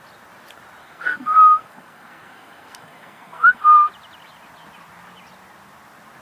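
A person whistling to a dog twice, each call a short upward note followed by a held steady note, over a faint steady hiss.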